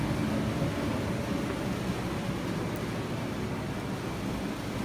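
Steady wind rumbling and buffeting on the microphone, a low noise that holds at much the same level throughout.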